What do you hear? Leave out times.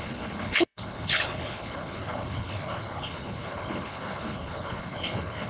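Insects shrilling steadily in a high, even drone.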